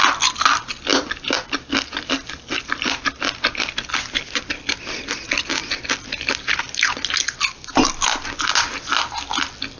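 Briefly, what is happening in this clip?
Crunching and chewing of crispy grilled frog, close to the microphone: many sharp, crackly bites and chews that keep coming without a break.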